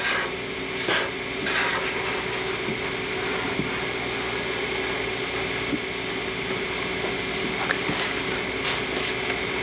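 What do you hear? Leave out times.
Pen scratching and rubbing on a sheet of paper on a wooden tabletop as a map is drawn.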